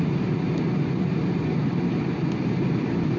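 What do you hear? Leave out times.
Cabin noise inside a Boeing 747 on landing approach with the flaps extended: a steady low rumble of engines and rushing air.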